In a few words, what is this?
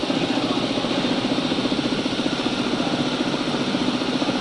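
pressure washer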